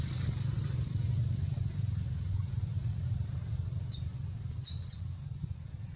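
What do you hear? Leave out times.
Outdoor background: a steady low rumble.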